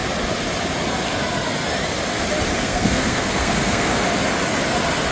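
Steady rush of small ocean waves breaking and washing up the shore, with faint voices of beachgoers now and then.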